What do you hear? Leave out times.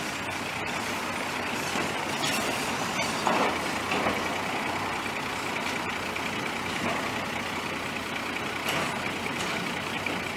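Komatsu hydraulic excavator's diesel engine running steadily as it demolishes a wood-framed building.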